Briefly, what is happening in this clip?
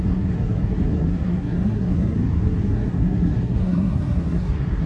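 Steady low rumble of a car driving at road speed, with its engine and tyre noise heard from inside the cabin.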